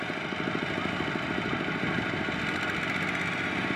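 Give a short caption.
Single-cylinder diesel engine of a two-wheel power tiller running steadily under load as it pulls a loaded trailer through mud.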